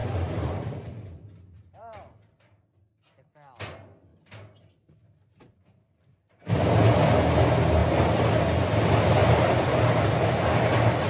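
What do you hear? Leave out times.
Reciprocating saw cutting through the sheet-metal cabinet of an old chest freezer.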